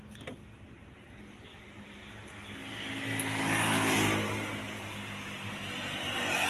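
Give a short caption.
Road traffic: several vehicles passing one after another, each swelling and fading away.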